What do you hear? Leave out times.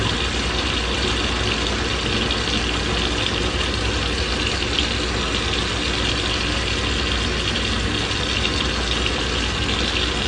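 Kitchen faucet running steadily, its stream splashing into a stainless steel sink.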